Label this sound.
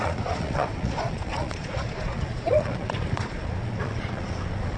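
dog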